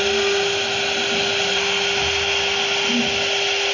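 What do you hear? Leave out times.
CNC router spindle running steadily while its bit cuts a groove pattern into a wood panel: a constant whine over a noisy cutting hiss.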